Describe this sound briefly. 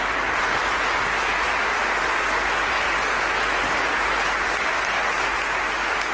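Large audience applauding: dense, unbroken clapping that starts all at once and holds steady.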